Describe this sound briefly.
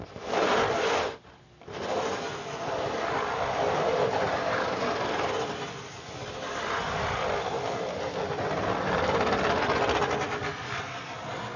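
Fingernails scratching in circles on the lid of a cardboard pizza box, a dense scratching that swells and fades in slow waves.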